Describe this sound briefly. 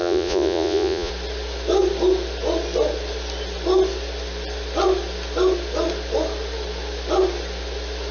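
A dog barking in short, sharp barks.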